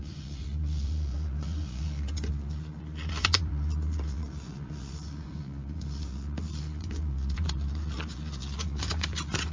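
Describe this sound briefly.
Origami paper being folded and creased by hand: soft rustling and crinkling with scattered crackles and a few sharper snaps as the folds are pressed.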